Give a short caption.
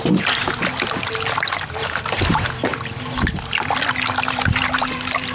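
Hands washing whole fish in a plastic basin of water: irregular splashing, sloshing and wet slaps as the fish are rubbed and turned in the water.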